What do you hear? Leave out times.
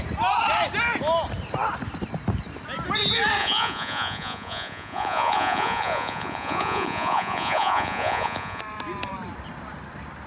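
Flag football players shouting and calling out to each other across an open field.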